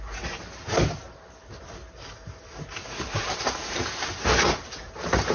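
A few separate knocks and clunks of hard objects being handled and set down, the loudest about half a second in, with a short rustle and a couple more knocks near the end.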